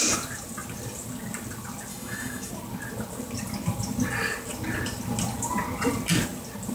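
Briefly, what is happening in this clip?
Lineman's pliers working copper wire ends at a junction box: faint handling rustle broken by scattered sharp metal clicks as the wires are gripped and twisted together for a splice.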